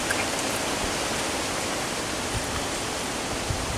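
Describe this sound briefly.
Steady, even background hiss with a few faint clicks.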